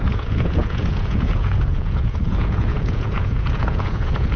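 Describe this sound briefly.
Heavy wind buffeting the camera microphone of a moving bicycle, a steady loud rumble. Through it comes the gritty crackle of the tyres rolling on a loose gravel road.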